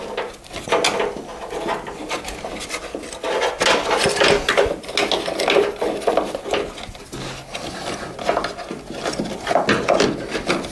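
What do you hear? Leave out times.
Wiring harness being pulled and fed through the openings in a steel truck tailgate: irregular rubbing, scraping and rustling of wires and plastic connectors against metal.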